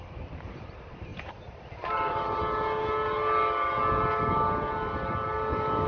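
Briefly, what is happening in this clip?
Diesel freight locomotive air horn sounding the grade-crossing signal as the train approaches: two long blasts, a short one.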